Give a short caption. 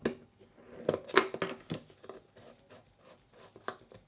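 Metal clinks, taps and scrapes of a hex key and hands working on the steel body and parts of pneumatic pruning shears being taken apart.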